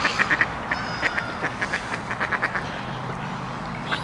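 Mallard ducks calling with many short, rapid quacks, a burst in the first second and another through the middle.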